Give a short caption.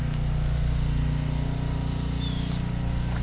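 A steady low engine drone runs throughout, with light footsteps and small scrapes on pavement.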